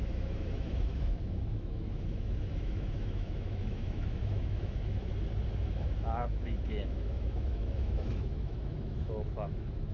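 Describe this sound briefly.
Cabin noise inside a moving Force Traveller van: a steady low diesel engine and road rumble.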